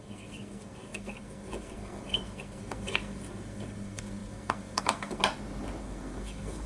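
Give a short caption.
Hex key tightening 6 mm cap head screws in a metal toolpost block: scattered light metallic clicks and taps as the key seats in the screw heads and turns.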